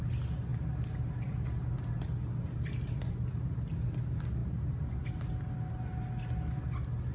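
A steady low rumble throughout, with scattered quick footfalls and a few short sneaker squeaks on a gym floor as a person runs side to side, stopping to touch the floor.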